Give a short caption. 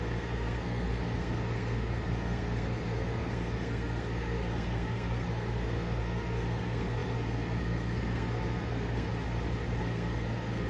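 Steady low mechanical hum with a constant hiss, unchanging throughout, like a household appliance or fan running.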